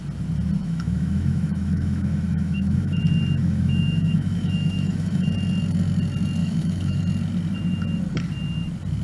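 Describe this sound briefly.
Kubota R430 articulated loader's diesel engine working hard, rising under load as the grapple lifts and drags a log.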